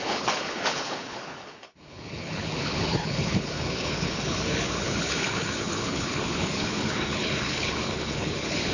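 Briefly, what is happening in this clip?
A passenger train clatters along a station platform, its wheels clicking over the rail joints.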